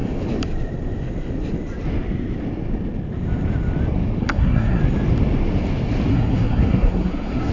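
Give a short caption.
Wind from a paraglider's flight buffeting an action camera's microphone: a loud, steady low rumble.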